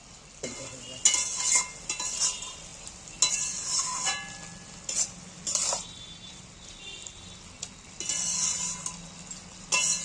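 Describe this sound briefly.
Spatula stirring and scraping a radish-greens curry in an aluminium kadai, in irregular strokes with short metallic rings off the pan, over a light sizzle from the cooking curry.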